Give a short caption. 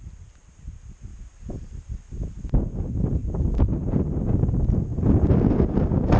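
Wind buffeting the microphone in strong, uneven gusts, with a few light clicks.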